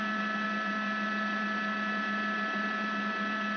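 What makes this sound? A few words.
hum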